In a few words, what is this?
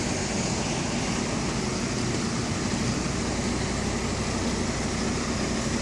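truck engine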